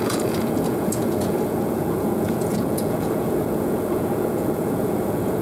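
A few light, sharp taps in the first three seconds as a male downy woodpecker pecks at a suet cake through a wire cage feeder, over a steady low background rumble.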